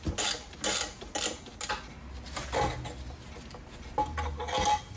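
Steel hand tools clinking and scraping against a turbocharger's wastegate actuator and housing as the actuator is worked loose. A quick run of light metal clicks comes first, then two louder metallic knocks, one near the middle and one near the end, the last ringing briefly.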